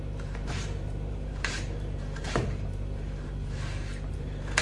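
Kitchen knife slicing a raw potato into thin sticks on a wooden chopping board: a few separate short knocks as the blade cuts through and meets the board, irregularly spaced, the loudest near the end.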